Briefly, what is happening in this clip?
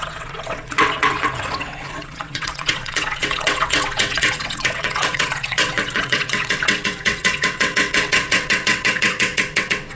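Passion fruit juice being strained through a plastic strainer into a metal pot.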